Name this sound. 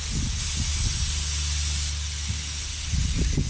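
spray gun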